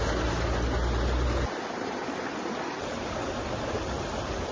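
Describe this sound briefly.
Mountain stream running over rocks, a steady rush of water that jumps in level and tone several times.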